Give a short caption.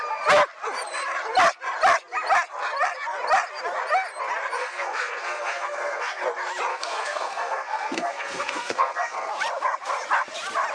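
A pack of harnessed sled dogs barking, yelping and whining all at once, excited and impatient to start pulling.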